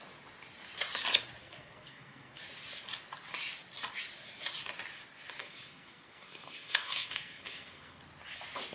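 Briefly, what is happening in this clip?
Pages of a photo book of medium-thickness paper with a satin sheen being turned by hand.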